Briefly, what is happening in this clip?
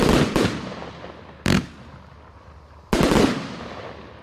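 Riakeo 'Shameless' 101-shot, 30 mm F2 firework compound firing: clusters of sharp shot reports and aerial bursts, each cluster trailing off in a fading hiss.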